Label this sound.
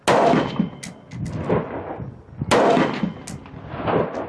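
rifle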